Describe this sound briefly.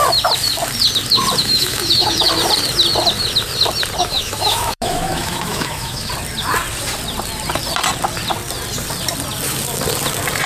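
Chickens clucking, with runs of quick high chirps, over a steady hiss from beef sizzling on a wire grill over charcoal.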